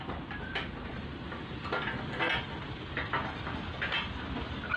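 Scattered metal clinks and knocks, about seven in all, as a motorcycle exhaust pipe is handled and fitted onto the engine's cylinder head.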